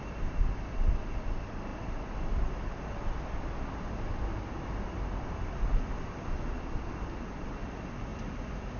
Macuhova ulica, Maribor, Slovenia - corners for one minute
one minute for this corner - macuhova ulica, parking
8 August 2012